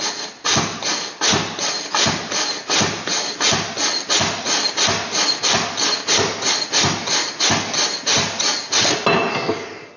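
Forklift hydraulic cylinder's rod and piston being worked back and forth in the barrel, giving a steady run of rasping strokes, about three a second, for nearly ten seconds. A single knock follows near the end.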